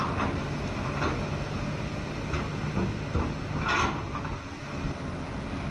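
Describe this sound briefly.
Heavy diesel excavator engine running steadily.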